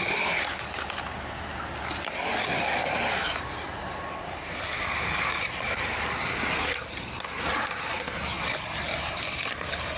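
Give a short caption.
Skateboard wheels rolling on concrete, with sharp clacks of the board hitting the ground now and then.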